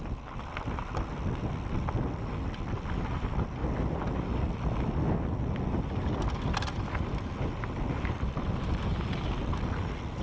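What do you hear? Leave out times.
Wind noise on the microphone over a mountain bike rolling down a rocky dirt singletrack, with the tyres crunching on gravel and scattered clicks and rattles from the bike.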